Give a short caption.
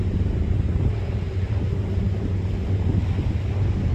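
A motorboat's engine droning steadily as the boat runs across choppy water, with wind buffeting the microphone over the steady hum.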